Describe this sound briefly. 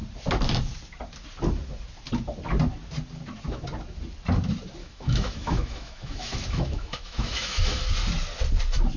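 Wooden floor hatch panels in a boat's cabin being lifted and handled: a string of knocks and thumps.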